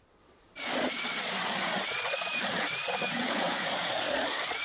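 Cordless drill spinning an ice auger through river ice, starting abruptly just under a second in. The motor's whine rises and sags several times as the blades load up in the ice, over a steady grinding of cut ice.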